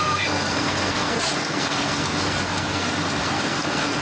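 Steady drone of printing machinery running in a print shop, with a low hum throughout. A short beep sounds right at the start, and a brief high hiss comes about a second in.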